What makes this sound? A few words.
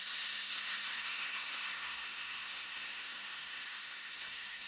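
CNC router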